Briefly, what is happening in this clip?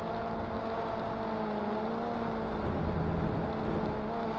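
Cheerson CX-20 quadcopter's four brushless motors and propellers whirring, heard from the camera on board; the pitch wavers up and down as the motors speed up and slow down to steer the craft.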